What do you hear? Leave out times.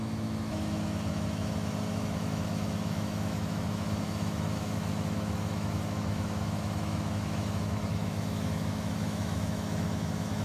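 Tree chipper's engine running steadily at working speed.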